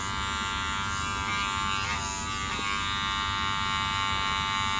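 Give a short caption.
Electric hair clippers buzzing steadily while cutting a fade, with a few brief shifts in pitch.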